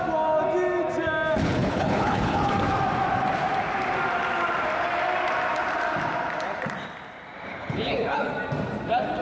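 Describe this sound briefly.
A basketball being dribbled and bouncing on an indoor court, with players' voices echoing in the gym.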